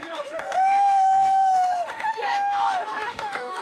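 Young people shouting and yelling over one another, with a long drawn-out high cry from about one to two seconds in, and scattered knocks and claps.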